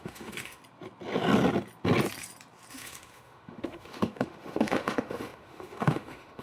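Cardboard shipping box being pried and torn open by hand: irregular scrapes, rips and knocks, with a longer tearing scrape about a second in.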